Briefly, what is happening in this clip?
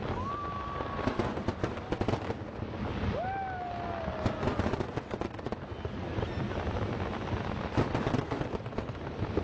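Aerial fireworks barrage: many shells bursting at once, a dense continuous crackling with bangs throughout.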